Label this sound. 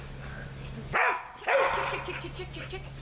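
dog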